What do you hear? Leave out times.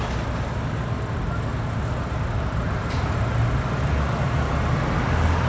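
City street traffic: a steady low engine rumble that swells and fades as vehicles pass.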